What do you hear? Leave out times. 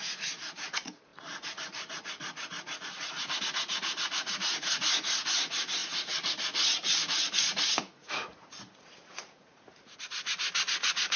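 Sandpaper hand-sanding the wooden clock case and its moldings, partly on contour sanding blocks.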